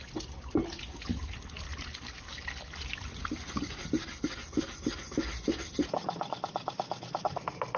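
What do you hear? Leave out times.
A stiff hand brush scrubbing a wet steel axe head on a wooden table, in runs of rapid back-and-forth strokes, cleaning off rust and grime.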